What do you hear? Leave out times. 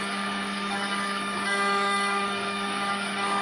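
Multi-spindle 4-axis CNC wood router running, its spindles giving a steady whine as an end mill cuts into square wooden blanks held on the rotary axes.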